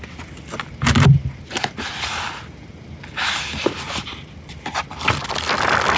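Paper being handled: stacks of sticker sheets and a small paper pad rustle and slide, with a sharp tap about a second in as a stack is set down. Near the end a thin translucent sheet is turned back with a crinkling rustle that ends in a sharp crackle.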